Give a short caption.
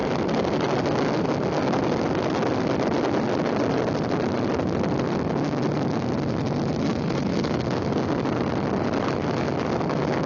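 Steady rushing noise of a fast downhill ride on a folding kick scooter: wind buffeting the microphone, mixed with the wheels rolling over asphalt.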